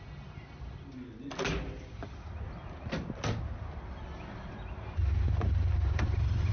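A few sharp knocks and clicks of a car door being handled and shut. About four and a half seconds in, a steady low rumble of a car running starts suddenly and carries on.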